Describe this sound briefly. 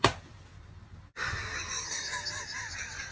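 A short, loud cry that slides up and down in pitch.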